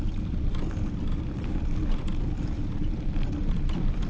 neoscenes: cycling around the munitions bunkers
UT, USA, 16 April 2010